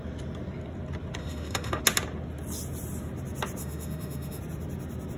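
Crayons and a paper sheet being handled: a few light clicks and taps, the loudest about two seconds in, and a short papery hiss. Then a wax crayon is rubbed on paper to colour in.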